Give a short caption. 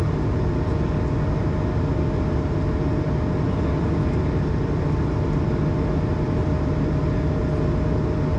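Airbus A220's Pratt & Whitney PW1500G geared turbofan engines at climb power just after takeoff, heard from inside the cabin as a steady rush of engine and air noise with a constant humming tone running through it.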